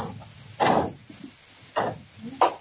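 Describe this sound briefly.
Crickets chirring in one steady high-pitched trill, with a run of irregular thuds and knocks from footsteps on a bamboo floor.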